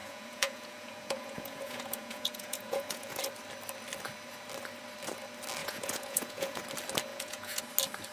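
Hands unwinding a turn of insulated copper wire from the secondary winding of a microwave oven transformer: irregular clicks, rustles and crinkles of the wire against the core, with a sharper click at the start and a louder cluster near the end. The turn is being removed to bring the output voltage down, and a faint steady whine sits underneath.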